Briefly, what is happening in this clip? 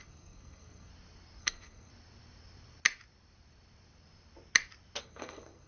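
Tin snips cutting black hexagonal grille mesh: seven sharp snips.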